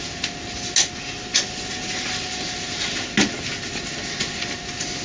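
A few faint, sharp metallic clicks of a hex key seating in and turning the socket cap screws that hold the bed wiper plate on a Colchester lathe carriage, over a faint steady hum.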